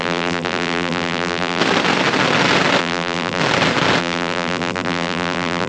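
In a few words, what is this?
firecracker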